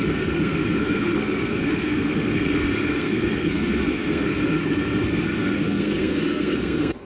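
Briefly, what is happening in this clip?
A motor running steadily.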